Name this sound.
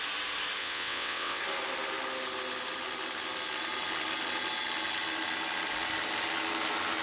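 angle grinder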